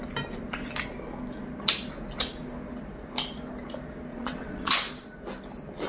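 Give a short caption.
Close-miked eating sounds.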